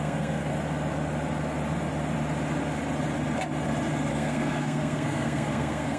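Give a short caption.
Diesel engine of a tracked rice combine harvester running steadily while the machine crawls along.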